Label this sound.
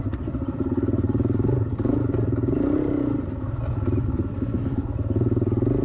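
dirt bike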